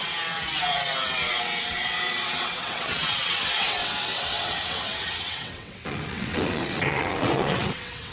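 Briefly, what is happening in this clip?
Angle grinder cutting corrugated sheet-metal siding, its whine wavering in pitch as the wheel bites.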